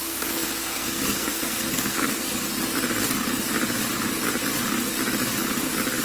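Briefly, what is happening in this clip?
Electric mixer running with its twin beaters whipping chilled heavy cream into chantilly: a steady motor hum with the whir and slosh of the beaters.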